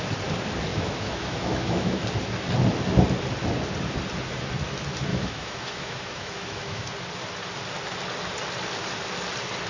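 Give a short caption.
Steady rain falling.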